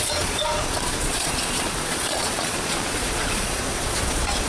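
Thin metal panels of a flat-pack folding wood stove clinking and scraping together as they are taken from a cloth pouch and set down, a series of sharp clinks with the loudest about two seconds in. One knock about half a second in leaves a brief metallic ring.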